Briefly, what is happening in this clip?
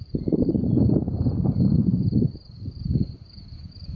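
Crickets trilling steadily in one high, unbroken note.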